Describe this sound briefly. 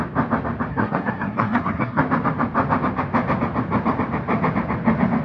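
Steam tank locomotive working hard up a 1 in 13 gradient, its exhaust beating rapidly and evenly.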